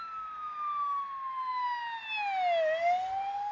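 Vehicle siren on a slow wail: its pitch slides steadily down for about three and a half seconds, then turns and starts rising again, getting louder around the turn.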